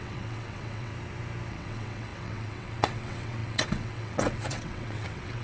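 A steady low background hum, with a few short clicks and knocks between about two and a half and four and a half seconds in as the brass oxy-acetylene cutting torch is picked up and handled on the table.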